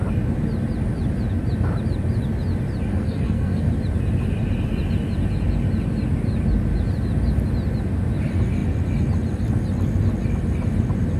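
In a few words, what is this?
chick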